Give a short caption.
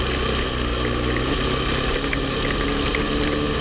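Honda TRX450 ATV's single-cylinder four-stroke engine running under way, its pitch rising and falling with the throttle, with frequent clicks and knocks.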